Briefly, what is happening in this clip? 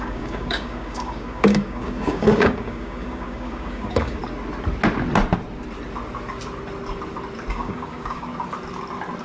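Kitchen handling sounds while making coffee: a series of sharp knocks and clicks as a refrigerator door and a plastic coffee creamer bottle are handled, over a faint steady hum.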